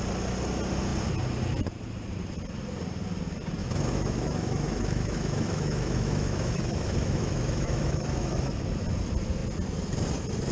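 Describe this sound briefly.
Racing kart's engine running hard, heard from onboard the kart, under a heavy even rush of noise.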